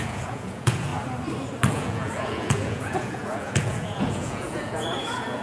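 A volleyball bounced on a hardwood gym floor five times, roughly a second apart, over people's voices.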